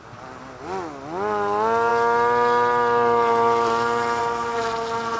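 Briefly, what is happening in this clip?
Handmade RC fan boat's motor and air propeller.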